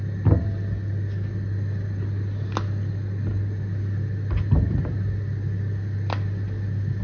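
A few light clicks and knocks of mushrooms being handled on a bamboo cutting board and set into a ceramic bowl, spaced a second or two apart, over a steady low hum.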